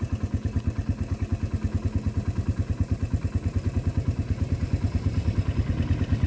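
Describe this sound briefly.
Small motorcycle engine running while riding, a steady, fast low putter that slowly gets louder.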